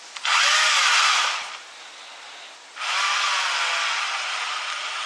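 Cordless screwdriver's motor spinning a drill bit in the air with no load. A loud burst comes about half a second in and winds down, then from about two and a half seconds in it runs steadily, its pitch rising and falling a little.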